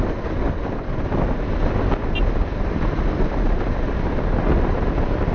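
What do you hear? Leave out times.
Wind buffeting the microphone over the steady running of a KTM Duke 390's single-cylinder engine and tyres at an even highway cruise.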